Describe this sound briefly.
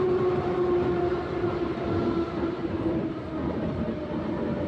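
Old metro train heard from inside the car, slowing down. Its traction motors whine in a steady falling pitch over the rumble of wheels on rails.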